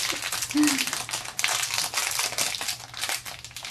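Shiny plastic toy wrapper crinkling and crackling as fingers unfold and peel it open, a continuous run of small crackles.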